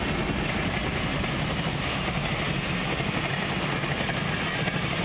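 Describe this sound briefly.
Freight train of container wagons passing close by.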